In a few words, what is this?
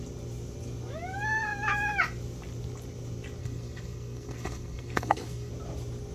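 cat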